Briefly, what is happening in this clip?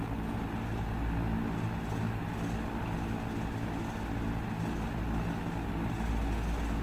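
Electric fan running steadily: a constant low motor hum under an even rush of moving air.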